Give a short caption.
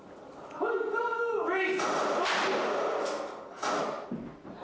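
Police firearms-training simulator scenario.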